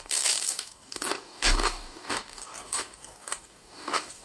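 Biting into a piece of crisp garlic and mozzarella flatbread and chewing it: a string of short, crisp crunches close to the microphone, loudest in the first couple of seconds.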